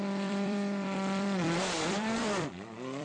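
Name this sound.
rally car engine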